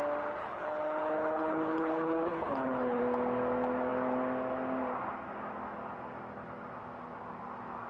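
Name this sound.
car exhaust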